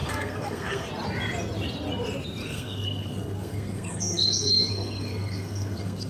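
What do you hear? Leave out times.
Small birds chirping in the background, with a few light clicks and clinks from handling a small steel cup on a wooden board.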